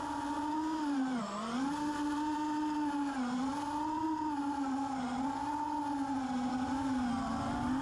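FPV quadcopter's four Emax 1606 3300kv brushless motors spinning HQ 3-inch three-blade props, heard from the onboard camera: a steady whine whose pitch rises and falls with the throttle, dipping sharply about a second in.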